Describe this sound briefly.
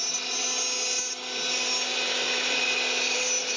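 CNC router spindle with an end mill cutting grooves into a wooden ring turned on a 4-axis rotary axis: a steady whine over the rasp of the cut.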